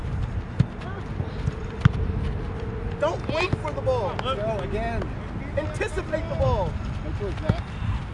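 Distant shouts and calls from players and sideline spectators at a youth soccer match, loudest a few seconds in, over steady low background noise outdoors. A few sharp thuds, typical of a soccer ball being kicked, come about a second in, at two seconds, and twice near the end.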